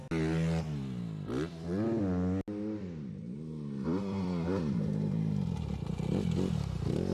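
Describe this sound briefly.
Motocross dirt bike engines revving hard, the pitch climbing and dropping again and again as the riders accelerate, shift and back off around the track.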